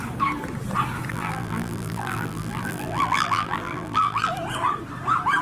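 A dog yapping: short, high-pitched barks, several a second, coming thicker and louder from about two and a half seconds in.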